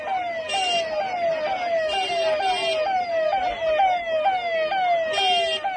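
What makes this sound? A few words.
siren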